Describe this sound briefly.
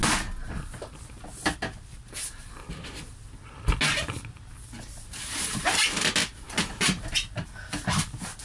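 Latex balloons being squeezed under a person's weight, the rubber squeaking and creaking in long stretches.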